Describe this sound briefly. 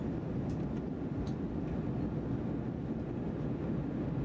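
Steady cabin noise inside an Airbus A320 on its approach: an even, low roar of jet engines and airflow.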